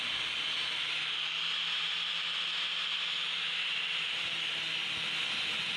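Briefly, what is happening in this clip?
Electric angle grinder running with a steady high whine, its disc grinding rust off the steel blade of a machete.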